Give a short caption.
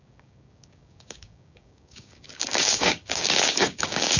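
Hands squeezing, poking and pressing a large lump of glossy slime, giving dense sticky crackling and popping. The sound comes in bouts.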